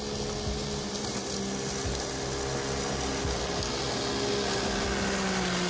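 Small electric motor of a 3D-printed lawn mower running with a steady hum as it cuts through tall grass. The hum dips slightly in pitch and gets louder near the end.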